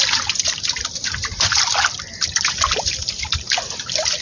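Pond water dripping and splashing in small, irregular drips and splashes as fish and shrimp are handled in a net held in the water.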